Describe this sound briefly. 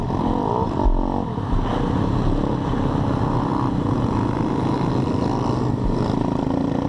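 Pit bike's small single-cylinder engine running hard on a dirt track, its pitch rising and falling as it revs up and shifts through the gears.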